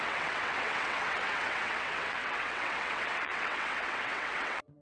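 Large crowd applauding in a standing ovation: thick, steady clapping that cuts off abruptly near the end.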